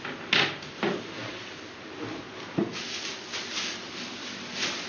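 Table panels and frame parts knocking as they are set down on the floor: three sharp knocks, the loudest about half a second in. In the last couple of seconds, packing plastic rustles.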